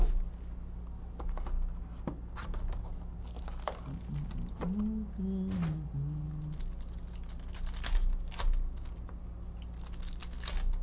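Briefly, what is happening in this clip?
Plastic shrink-wrap and foil trading-card packs being torn open and crinkled by hand, in short, irregular rustles.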